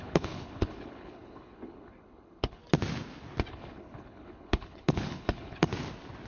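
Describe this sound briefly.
Aerial firework shells bursting in quick succession.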